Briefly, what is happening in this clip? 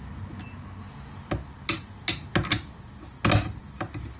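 Irregular sharp clicks and light knocks as a thin metal rod is handled on a wooden workbench, tapping against the bench and the pole pruner's metal shaft tube.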